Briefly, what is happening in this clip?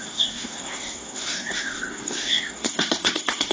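Loose sandy soil being worked by hand and with a woven basket.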